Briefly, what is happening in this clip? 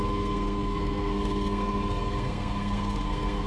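Mosquito XET helicopter's turbine engine running steadily with the rotor turning: a constant high whine over a low drone that pulses evenly.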